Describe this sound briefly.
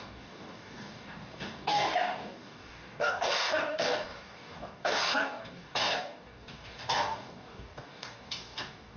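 A man's acted coughing on cue: a long run of short, harsh coughs, often two or three in quick succession, with brief pauses between the fits.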